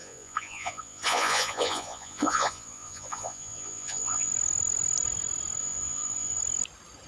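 Small splashes and water sloshing as a fish flaps in the shallow water of a raised lift net, in two short bursts about one and two seconds in. Later comes a steady faint hiss with a thin high whine for about three seconds.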